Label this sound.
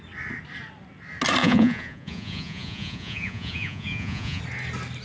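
birds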